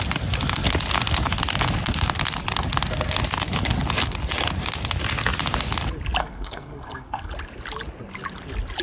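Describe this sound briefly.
Kindling crackling and snapping as it burns in a small metal twig stove.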